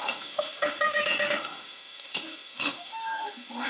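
Wooden spoon stirring and scraping diced onion, garlic and jalapeño sautéing in a stainless steel saucepan, over a light sizzle. About a second in, a quick cluster of sharper knocks sets the metal pan ringing.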